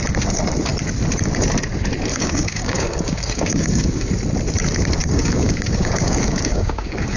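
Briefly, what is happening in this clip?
Mountain bike rattling down a rocky singletrack: tyres rumbling over stones with a constant clatter of knocks from the bike, and wind buffeting the microphone.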